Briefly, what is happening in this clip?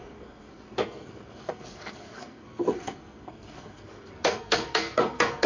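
Hammer blows on the hoop of a wooden barrel as it is driven down the staves. A few single strikes come first.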